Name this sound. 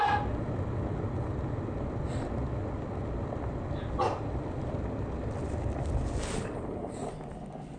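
dog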